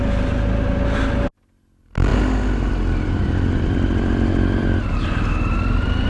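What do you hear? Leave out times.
Motorcycle engine running under way, a steady rumble with its pitch rising and falling as the revs change.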